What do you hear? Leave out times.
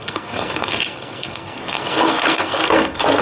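A sheet of paper being folded and handled, rustling and crinkling.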